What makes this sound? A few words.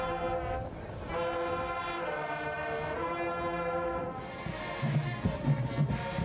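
marching band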